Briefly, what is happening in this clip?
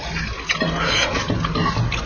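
Hands mixing and squeezing rice with a thin curry on metal plates, with close-up wet chewing of mouthfuls of curried rice.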